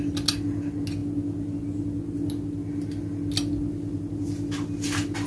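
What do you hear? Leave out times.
Pizza-cutter wheel rolling through a soft boiled whole-wheat flatbread and clicking against a plastic cutting board: scattered light clicks, unevenly spaced, over a steady low hum.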